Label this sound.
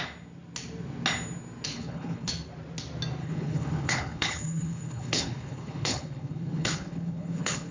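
hammer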